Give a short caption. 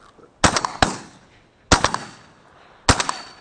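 Armsan 612 semi-automatic shotgun fired at a flushed duck.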